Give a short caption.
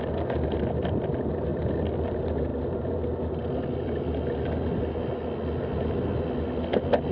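Wind rushing over a bicycle-mounted camera's microphone, with steady tyre and road noise as the bike rides along, and a few sharp knocks.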